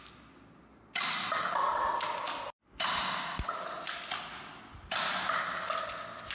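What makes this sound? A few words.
toy gun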